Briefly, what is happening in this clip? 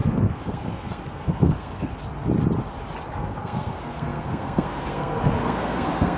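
Outdoor city street ambience.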